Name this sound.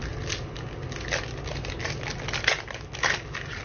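foil wrapper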